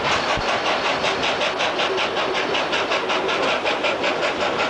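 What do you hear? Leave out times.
SAR 500-class steam locomotive 520 working its train, heard from an open carriage window: a fast, even beat of exhaust chuffs over the noise of the carriages running on the rails, with a thin high tone coming and going.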